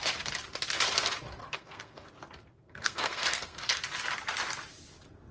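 Clear plastic cover sheet on a rolled diamond-painting canvas crinkling and rustling as the canvas is handled and pressed flat with a plastic scraper. The crinkling comes and goes unevenly, with short pauses about two and a half seconds in and again near the end.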